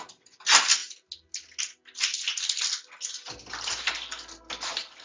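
Crinkling, crunching handling noise in about five irregular bursts, close to the microphone.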